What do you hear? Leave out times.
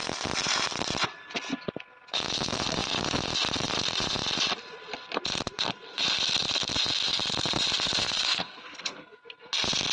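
Manual stick (arc) welding.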